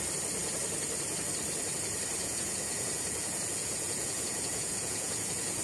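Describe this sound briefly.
Maxi jumbo roll toilet paper production line running: a steady, continuous machine drone with a constant high-pitched whine over it.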